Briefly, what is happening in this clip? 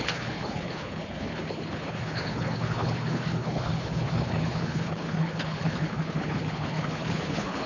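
Off-road vehicle's engine running at a crawl through a rocky creek crossing and up onto boulders.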